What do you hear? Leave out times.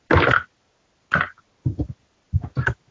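Irregular light knocks and clicks, about a dozen spread unevenly, with a couple of short scraping sounds.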